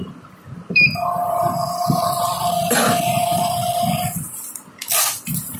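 Handheld cable TV billing machine's built-in receipt printer: a key beep, then the printer running with a steady whine for about three seconds as the bill receipt feeds out, followed about four and a half seconds in by a short, loud rasp as the printed receipt is torn off.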